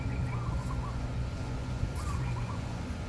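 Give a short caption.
Birds calling.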